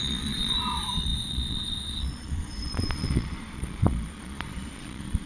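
London Northwestern Railway electric train running slowly past at close range, with a steady low rumble. A high-pitched steady squeal from the train stops about halfway through, and a few sharp clicks follow.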